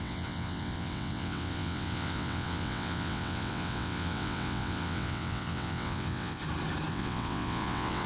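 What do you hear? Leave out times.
New Holland 8070 combine harvester running steadily as it cuts and threshes a rice crop, a continuous engine and machinery drone.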